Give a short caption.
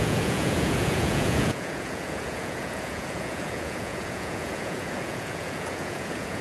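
Waterfall and rocky creek rapids rushing in a steady wash of water noise.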